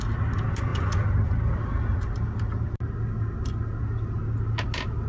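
Short, irregular metallic clicks and taps as a car key is seated and clamped into the vise of a key-cutting machine, over a steady low hum.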